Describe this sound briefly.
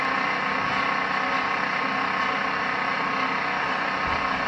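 Jackhammer-style rock drill hammering into a sheer rock face, running steadily without a break.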